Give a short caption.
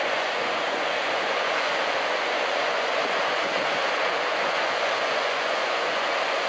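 Large ocean waves breaking and washing in: a steady rushing hiss of surf.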